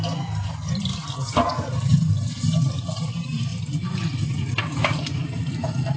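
Water running and splashing over a steady low rumble, with two sharp knocks, one about one and a half seconds in and one near five seconds.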